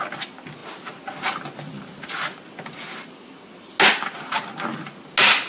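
Plastic retaining tabs of a Dell Inspiron 3531's bottom access panel popping free as the panel is pried up: two sharp snaps about a second and a half apart, near the end, after faint clicks and scratching of fingers working the panel edge.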